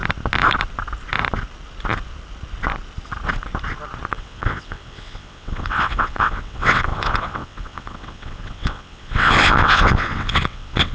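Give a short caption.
Footsteps on a dirt trail strewn with dry leaves, heard as irregular crunches and scrapes. A few louder rushing bursts come through.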